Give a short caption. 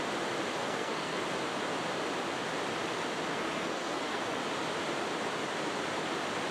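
Waterfall cascading down a rock face into a pool: a steady, even rush of falling water.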